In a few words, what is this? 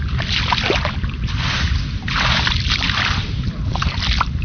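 water sloshing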